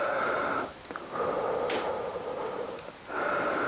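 A man breathing slowly and deeply through his mouth, about three faint breaths, catching his breath after exercise.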